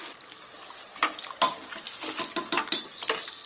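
Pot of boiling water bubbling as strips of sour bamboo shoot are tipped in off a plate and stirred with wooden chopsticks, with several light knocks of the chopsticks and plate against the pot.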